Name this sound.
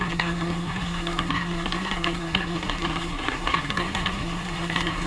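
motorboat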